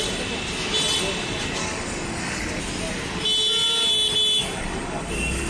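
Vehicle horns honking over street noise and voices. There are short honks at the start and about a second in, a loud honk lasting about a second from three and a half seconds in, and a fainter one near the end.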